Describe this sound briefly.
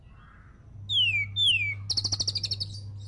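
Oriental magpie-robin (kacer) singing loudly in the full 'kapas tembak' style.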